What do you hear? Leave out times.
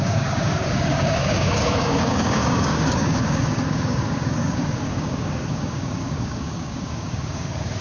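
Steady traffic noise with vehicles passing by.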